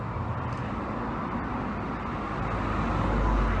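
A steady rushing noise with no speech over it, growing slightly louder with a low rumble near the end, in the manner of a road vehicle passing.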